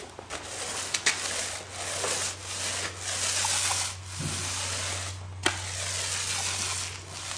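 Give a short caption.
Paint roller on an extension pole rolling wet porch-and-floor enamel over concrete, a sticky hissing rub in repeated back-and-forth strokes with a few small clicks. A steady low hum runs underneath.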